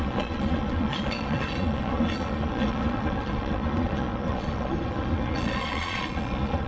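HO-scale model passenger train rolling past on the layout: a steady running rumble with occasional clicks of the wheels over the rail joints.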